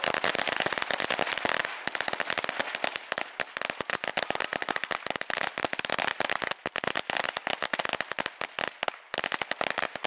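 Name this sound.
firework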